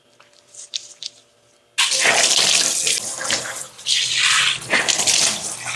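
Tap water running from a swivel faucet into a stainless steel sink and splashing into cupped hands as a face is rinsed. The water starts about one and a half seconds in, after a few faint ticks, and cuts off suddenly about a second before the end.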